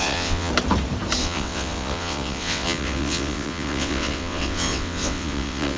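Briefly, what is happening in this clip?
Sailing yacht under way, heard from inside the hull: a steady low rumble of water and boat motion with scattered clicks and knocks.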